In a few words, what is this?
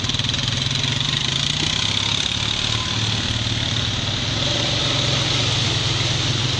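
ATV engine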